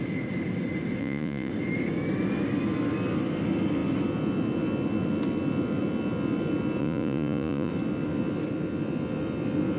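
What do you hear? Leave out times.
Airbus A321 jet engines spooling up to takeoff thrust, heard from inside the passenger cabin.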